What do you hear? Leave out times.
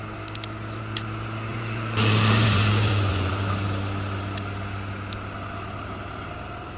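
Hands handling a 1:10 electric RC car chassis and its battery: scattered clicks, taps and scrapes of plastic parts and connectors.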